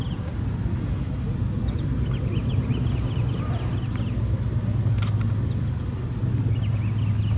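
Steady low hum of an idling vehicle engine, with short bursts of small birds chirping over it on and off and a sharp click about five seconds in.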